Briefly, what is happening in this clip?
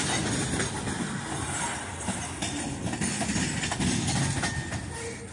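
Freight train of tank cars rolling past.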